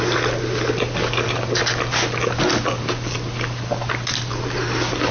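A person chewing a big bite of hamburger close to the microphone: irregular soft crunches and wet mouth clicks, a few louder than the rest.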